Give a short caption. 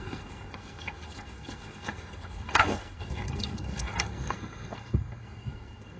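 A spin-on oil filter being unscrewed by hand and pulled off.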